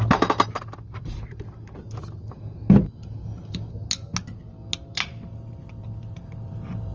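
Handling sounds of a can on a plastic fridge lid. There is a quick run of clicks at the start, one solid knock about two and a half seconds in as the can is set down, and a few light metallic ticks from fingers at the can's tab. A faint steady hum comes in near the end.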